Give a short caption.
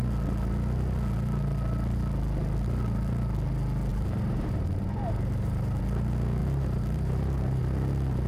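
Side-by-side UTV's engine running steadily as it crawls along a rocky dirt trail, a low drone heard from inside the cab.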